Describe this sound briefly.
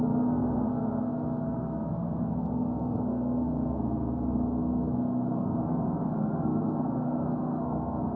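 Gongs resonating: a sustained, steady wash of many overlapping low tones with no separate strike standing out.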